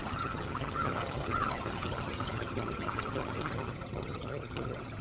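River water trickling, with a low steady hum and a few short chirps in the first two seconds. About four seconds in the sound changes and grows quieter.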